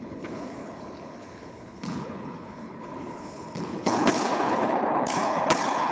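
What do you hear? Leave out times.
Racquetball rally in an enclosed court.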